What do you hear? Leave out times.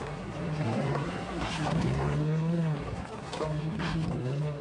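Toyota Tacoma pickup's engine revving up and down repeatedly as it crawls over rocks, with the tyres crunching and scrabbling on loose rock and dirt.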